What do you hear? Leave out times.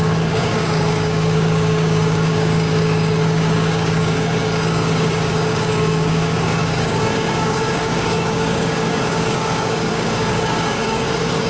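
New Holland farm tractor's diesel engine running steadily as the tractor drives through a flooded swamp, heard from the driver's seat.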